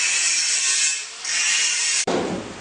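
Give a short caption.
Electric hammer drill boring into a block of wood in three short runs.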